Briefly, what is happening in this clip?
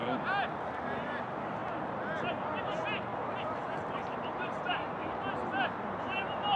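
Indistinct shouts and calls from soccer players on the pitch, scattered over a steady background hiss of outdoor noise.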